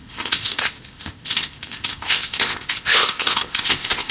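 Brown kraft-paper wrapping being torn open and unfolded by hand: irregular crinkling and rustling, loudest about three seconds in.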